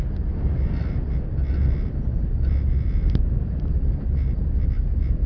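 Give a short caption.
Steady low rumble with wind buffeting the microphone, heard from inside a moving cable-car cabin.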